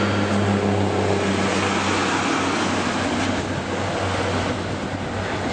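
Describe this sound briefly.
Class 142 Pacer diesel multiple unit moving past.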